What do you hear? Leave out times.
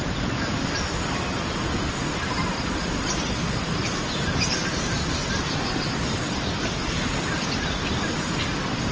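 Steady outdoor background noise, a low even rush, with faint scattered bird chirps and insect sounds.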